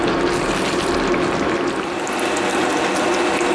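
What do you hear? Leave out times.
Thick caramel mixture of butter, brown sugar, cream and corn syrup boiling in a stainless saucepan: a steady bubbling with many small pops, over a steady hum. It is at a gentle rolling boil, cooking up toward the 240°F soft-ball stage.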